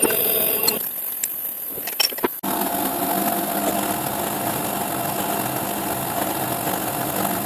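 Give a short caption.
CNC milling machine running, its spindle driving a three-degree taper cutter on a light finishing pass along an aluminium mould plate.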